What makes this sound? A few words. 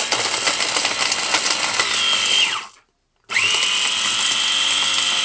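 spice grinder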